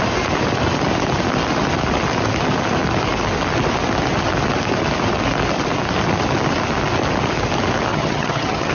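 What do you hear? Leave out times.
Heavy rain falling steadily, a dense hiss of drops.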